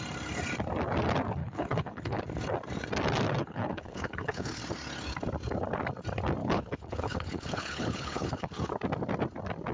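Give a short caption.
Motorcycle tricycle on the move, heard from its sidecar: the small motorcycle engine running under a loud, fluctuating rush of road and wind noise.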